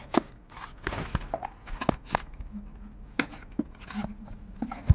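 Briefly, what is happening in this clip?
Knife blade slitting the packing tape along the seam of a cardboard box.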